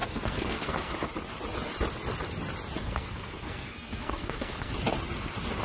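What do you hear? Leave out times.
Mountain bike riding down a dirt trail: tyres rolling over dirt and roots, with frequent knocks and clatters from the bike over the bumps, under steady wind noise on the microphone.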